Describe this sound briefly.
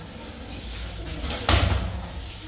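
Gloved punches and kicks landing during kickboxing sparring: a handful of sharp thuds at uneven intervals.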